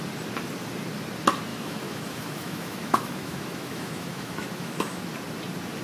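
Three sharp pops of a tennis ball being hit on a hard court, about a second and a half apart, the first the loudest, over a steady low outdoor hum.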